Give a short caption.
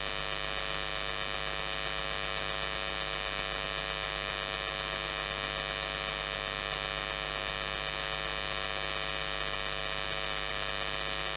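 Steady electrical hum with a buzzy whine above it, unchanging throughout, which the uploader blames on the inverter-powered lights.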